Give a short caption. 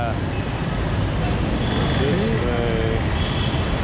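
A motorcycle idling at a standstill, with the steady rumble of street traffic around it. Short snatches of voices come through a few times.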